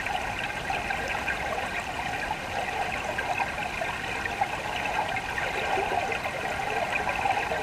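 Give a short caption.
Steady rush of flowing brook water heard underwater, with a few faint clicks.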